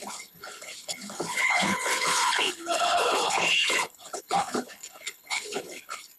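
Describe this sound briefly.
Budgerigars chirping as they feed.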